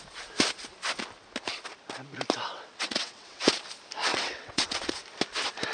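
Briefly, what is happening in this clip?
Footsteps crunching in snow: irregular steps with sharp clicks and scuffs.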